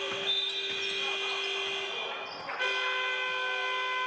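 Basketball game horn or buzzer sounding in a gym: a long, steady blast, a short break about two seconds in, then a second long blast.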